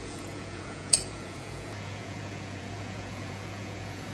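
A metal spoon clinks twice against a bowl, about a second apart, short bright ringing taps over a steady low hum.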